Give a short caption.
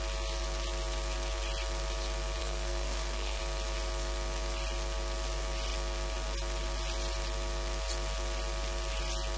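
Steady electrical mains hum with a layer of hiss, unchanging throughout, with no speech heard.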